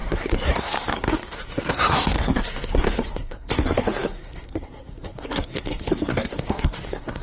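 Packaging being handled and torn into: rustling, crinkling and clicking of bagged cords and parts in a box, busy throughout and a little quieter after about halfway.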